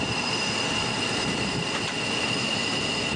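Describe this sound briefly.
AV-8B Harrier II's Rolls-Royce Pegasus turbofan spooling up during engine start.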